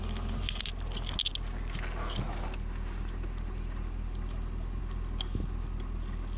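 Supercharged 6.2 L LSA V8 idling steadily, a low even hum, with a few sharp clicks about half a second in.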